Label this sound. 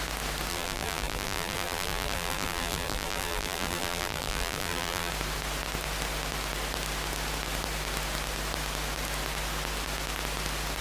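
electrical noise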